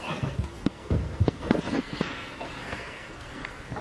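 Irregular light knocks and clicks, a few to the second, from handling as a catfish is hung on a hand scale in an aluminum jon boat.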